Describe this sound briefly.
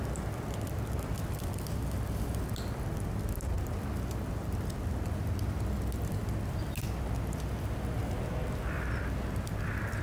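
Outdoor background with a steady low rumble and scattered sharp clicks.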